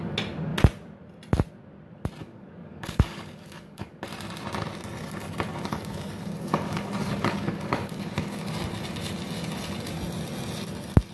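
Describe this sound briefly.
Stick (MMA) welding arc from an IGBT inverter welder, a 3.2 mm LB electrode burning at 96 A with the VRD switched off.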